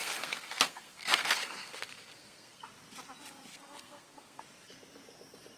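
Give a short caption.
Chickens clucking softly.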